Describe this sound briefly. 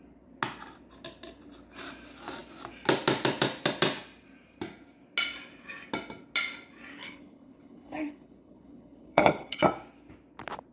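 A spoon stirring and scraping through spaghetti and cubed cheese in a large speckled enamel stockpot, with irregular clinks and knocks against the pot.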